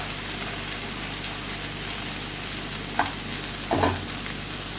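Fish pieces frying in oil with curry leaves in a shallow pan, a steady sizzle, the fish by now well cooked through. Metal tongs click against the pan twice, about three and four seconds in.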